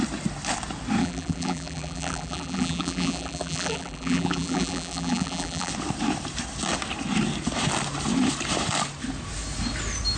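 A horse grazing right by the microphone: grass ripped off in sharp tears roughly once a second, with muffled chewing between them. It stops about nine seconds in, and a bird chirps a few times over a low hum.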